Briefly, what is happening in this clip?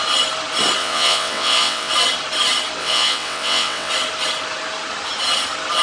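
Hand scraping or rubbing on a blue PVC water pipe.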